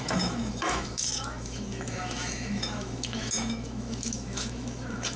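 Metal kitchen tongs clicking and clinking against a wire cooling rack and plate as a raw roast is gripped and lifted, a scattering of sharp clinks, the loudest about half a second in and near the middle. A faint steady hum runs underneath.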